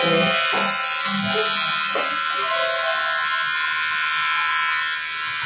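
Electric hair clippers buzzing steadily as they shave a man's head down to stubble.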